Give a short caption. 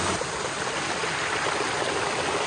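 Mountain stream rushing over rocks and a small waterfall.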